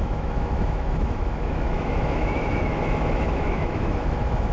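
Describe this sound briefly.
Yamaha Tracer 9 GT's three-cylinder engine running at a steady cruise, with the rush of wind over a helmet-camera microphone.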